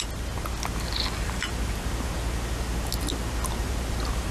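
A person eating soft quark off a spoon: quiet mouth and chewing sounds, broken by a few short, sharp clicks.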